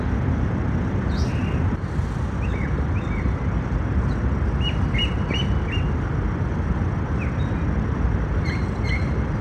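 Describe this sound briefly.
Outdoor ambience of a steady low background rumble, with small birds giving short runs of quick high chirps several times.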